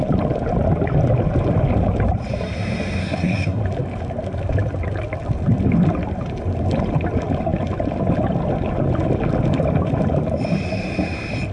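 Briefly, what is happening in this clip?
Scuba diver breathing through a regulator underwater.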